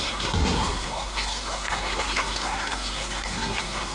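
Rinse water trickling and dripping onto wet concrete, with a single dull thump about half a second in.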